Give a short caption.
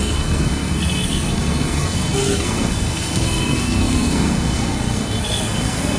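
City street traffic: a steady rumble of passing cars with horn toots.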